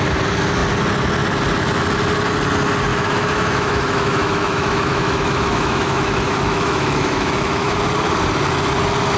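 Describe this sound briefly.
V8 diesel engine of a modified John Deere pulling tractor running hard at steady high revs under full load, dragging a weight-transfer sled.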